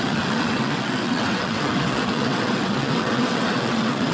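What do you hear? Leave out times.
Florida East Coast Railway freight train's autorack and intermodal cars rolling steadily past: continuous noise of steel wheels on rail.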